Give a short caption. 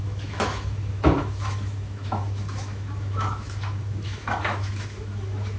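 A steady low hum, with a few scattered short knocks and clatters over it.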